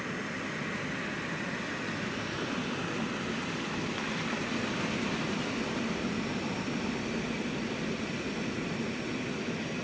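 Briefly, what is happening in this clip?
Jetboil gas canister stove burning at full flame.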